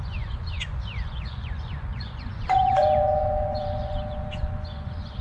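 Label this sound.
doorbell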